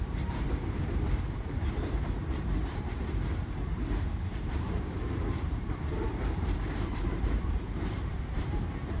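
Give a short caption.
An elevated subway train rolls past on a steel elevated structure: a loud, steady rumble, with its wheels clacking over the rail joints.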